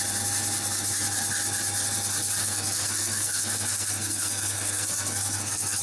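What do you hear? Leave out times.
Cane sugar being sprinkled by hand onto a milk-brushed pie crust.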